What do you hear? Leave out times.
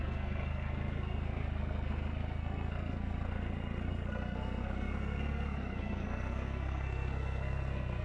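Off-road race vehicle's engine running hard under load as it pushes through deep mud.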